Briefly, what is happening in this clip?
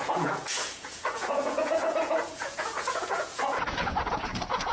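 Chickens clucking and squawking as they are chased and caught with a net.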